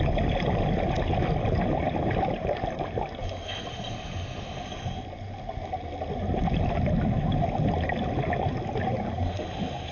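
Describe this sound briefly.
Scuba diver breathing through a regulator underwater.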